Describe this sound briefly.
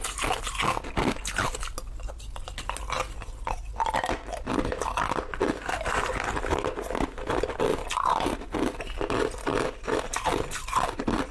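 A person biting and chewing hard chunks of green ice.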